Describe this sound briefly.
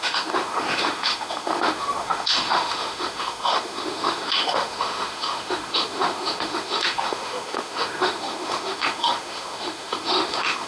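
Close-miked wet chewing of a person eating chewy spicy beef and chicken intestines with rice, full of lip smacks and sharp mouth clicks.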